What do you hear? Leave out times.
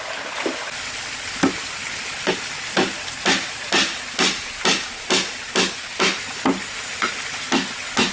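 Hammer striking the wooden deck planks of a footbridge, nailing them down.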